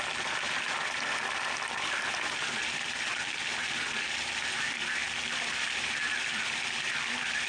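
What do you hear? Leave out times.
Heavy hurricane rain pouring down in a steady hiss, with no let-up.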